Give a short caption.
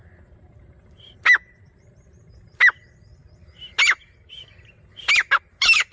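Grey francolin calling.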